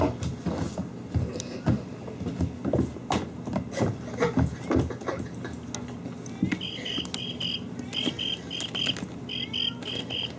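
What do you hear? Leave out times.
Kittens scampering and tussling on a hardwood floor: irregular light thumps and knocks of paws and bodies.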